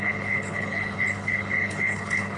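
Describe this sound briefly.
Lishi LW4 2-in-1 pick working the pin tumblers of a Lockwood lock held in a vise: scattered faint, sharp metallic clicks as the pins are lifted and set.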